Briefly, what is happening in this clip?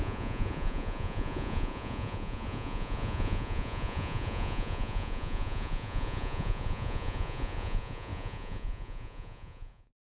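Pilatus PC-6 Porter's Pratt & Whitney PT6 turboprop, heard from inside the cockpit with wind rush, running through the final approach and landing.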